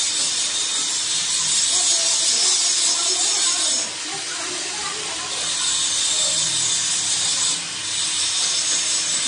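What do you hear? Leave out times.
Electric arc welding on a steel window grill frame: the arc crackles and sizzles in three long runs.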